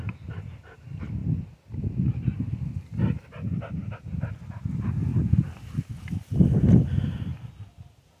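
A dog breathing and sniffing close by, with wind gusting on the microphone in irregular low bursts.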